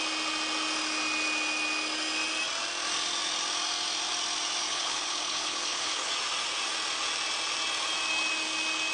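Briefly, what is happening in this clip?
Electric drill motor driving a saw blade on a homemade table saw, running with a steady whine while cutting a thin wooden strip.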